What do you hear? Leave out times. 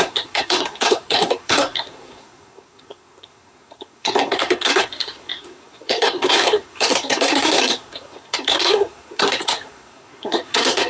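Typing on a computer keyboard: quick runs of key clicks in short bursts.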